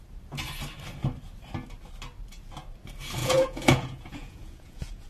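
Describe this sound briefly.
A large lidded aluminium pot scraping and clanking as it is pushed across a brick hearth into a wood-fired oven.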